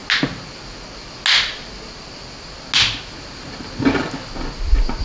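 Three sharp plastic snaps, a second or so apart, as a Samsung Galaxy A20e's plastic cover is pried loose around its edge and its clips let go. After them come softer scraping and handling noise.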